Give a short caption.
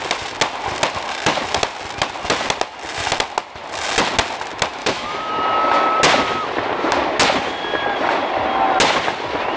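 Aerial fireworks bursting in quick succession.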